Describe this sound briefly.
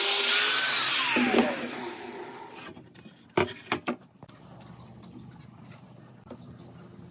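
Angle grinder fitted with a sanding disc sanding a glued-up pine board, its motor whining steadily under load.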